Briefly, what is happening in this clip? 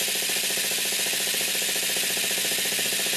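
Electric starter spinning a Traxxas 2.5 nitro engine over in one long, steady, unbroken crank. The engine does not catch: it is not getting fuel to the carburettor, which the owner puts down to it needing priming.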